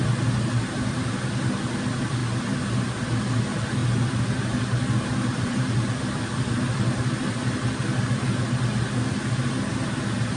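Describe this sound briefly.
Steady low hum with a faint even hiss: constant background room noise, with no distinct events.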